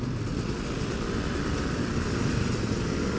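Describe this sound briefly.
Kawasaki Ninja 150 RR two-stroke single-cylinder motorcycle engine running under way, its pitch rising and falling as the throttle is opened and closed, over steady wind rush, with other motorcycles running close by.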